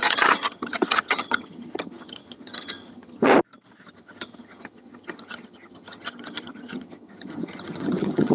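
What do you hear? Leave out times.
Irregular metallic clicking and clinking of a ratchet and socket on the serpentine belt tensioner bolt as it is run down by hand before torquing.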